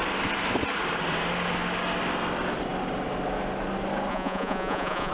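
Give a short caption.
Steady road noise heard from inside a moving pickup truck's cab on a wet road: tyre hiss with the engine's low hum, which shifts slightly in pitch a couple of times.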